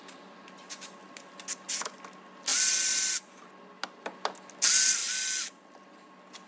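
Cordless battery ratchet with a Torx 45 socket spinning out a timing-belt pulley bolt in two short runs of under a second each, about two seconds apart, each with a steady motor whine. Light clicks of the socket and tool on the bolt come between the runs.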